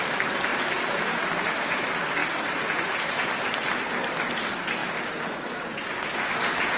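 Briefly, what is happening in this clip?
Audience applauding.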